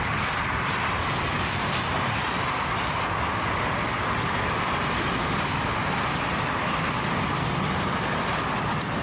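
Continuous traffic noise from the A7 autobahn: tyres and engines of passing vehicles blending into one steady rush, with no single vehicle standing out.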